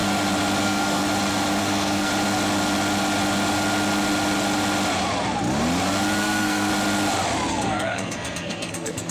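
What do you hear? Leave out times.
Echo PB-580T backpack leaf blower's 58.2 cc two-stroke engine warming up just after a cold start: idling.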